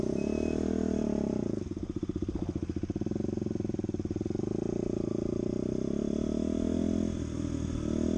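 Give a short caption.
KTM RC200's single-cylinder four-stroke engine, first ticking over and revved briefly a few times at a standstill.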